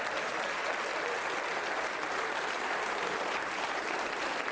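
Studio audience applauding steadily: many hands clapping at once.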